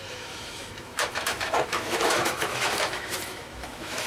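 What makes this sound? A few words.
plastic sheet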